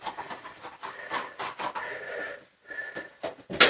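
Light, unweighted segmented plastic hula hoop spinning around the waist, a quick run of light clicks and rattles, then a louder clatter near the end as it drops to the floor.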